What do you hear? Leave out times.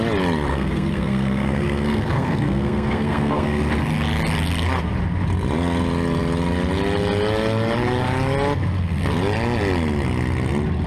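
A demolition derby car's engine, heard from the car's own in-car camera, revving hard and easing off over and over.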